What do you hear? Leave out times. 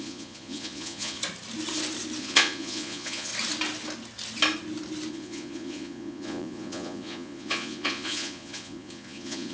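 Irregular snips and clicks from hand pruning shears cutting back vivarium plants, with leaves and stems rustling as they are pulled out, over a low intermittent hum.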